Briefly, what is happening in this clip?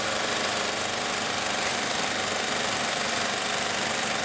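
A fire engine's motor running steadily to drive its pump, with the steady hiss of a water jet sprayed from a hose onto a burning car.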